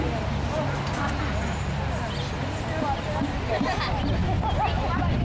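A couple of last hand-drum strokes in the first half-second, then people's voices talking and chattering from about two and a half seconds in.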